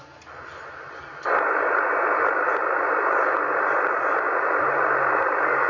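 Hiss from a Yaesu FT-450 transceiver's speaker receiving lower sideband on the 27 MHz CB band. It is faint at first, then cuts in loud and steady about one and a half seconds in.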